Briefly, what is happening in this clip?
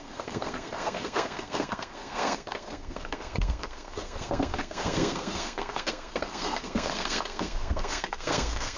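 Rustling and irregular knocks as a rolled foam sleeping mat and camping gear are handled, with footsteps and bumps on a wooden plank floor.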